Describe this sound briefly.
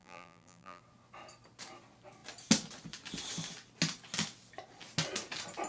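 A pet dog panting and making short whining noises, with scattered sharp clicks and knocks.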